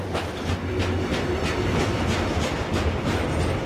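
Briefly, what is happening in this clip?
Freight train running past.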